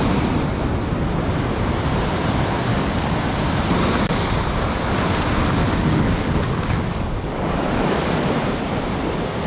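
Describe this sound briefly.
Sea surf washing and surging, the waves swelling a few times, with wind blowing across the microphone.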